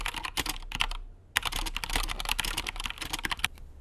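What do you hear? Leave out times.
Fast typing on an Anne Pro 60% mechanical keyboard with Gateron Red linear switches.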